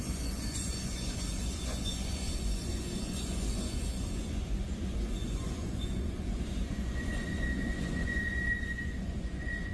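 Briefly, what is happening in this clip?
Freight cars of a CSX manifest train rolling past with a steady low rumble.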